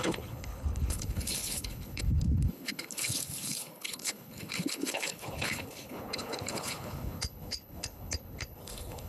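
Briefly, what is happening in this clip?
A flat metal tool scraping and prying at gravelly soil around buried crystals. Many irregular sharp clicks as grit and small stones are knocked loose.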